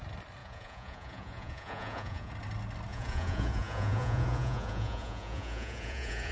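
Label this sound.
diesel engine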